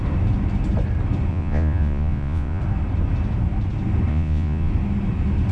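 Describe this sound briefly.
NS Intercity train running, heard from inside the driver's cab: a steady low rumble of wheels on rail, with scattered clicks throughout.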